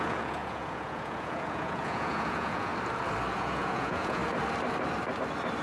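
Heavy wheel loader's diesel engine running as it moves slowly over cobbles, with a run of clanks and rattles near the end.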